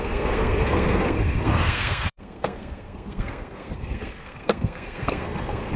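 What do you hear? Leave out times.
Wind buffeting an action-camera microphone over the rolling noise of knobby tyres on a dirt trail, as a youth full-suspension mountain bike rides fast.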